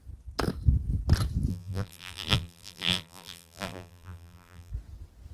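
Dry, stony soil and gravel crunching as it is dug and scraped with a small hatchet beside a wooden pole, in a run of irregular sharp strikes, close together at first and sparser near the end.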